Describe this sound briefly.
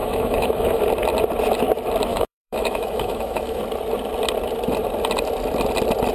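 Mountain bike riding over gravel and dirt tracks: a steady rolling and wind rumble as heard through a camera mounted on the moving bike.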